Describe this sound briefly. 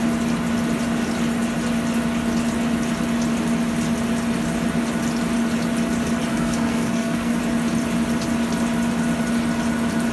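CNC lathe taking a cut on a steel disc under flood coolant: a steady machine hum with a few fixed tones over the hiss of coolant spray.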